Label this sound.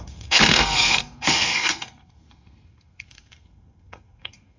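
impact wrench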